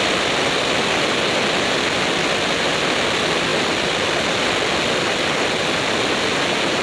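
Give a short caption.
Light propeller aircraft in steady flight, its engine, propeller and airflow heard inside the cabin as an even, unbroken rushing noise with no distinct tones.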